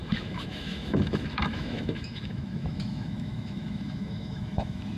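A few sharp knocks and thumps as a live walleye is handled and laid into a wooden and metal measuring trough, the loudest about a second in. A steady low machine hum runs underneath.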